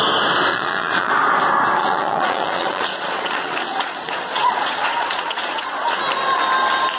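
Audience of schoolchildren applauding: a dense wash of clapping that is loudest about one and a half seconds in, then thins into separate claps.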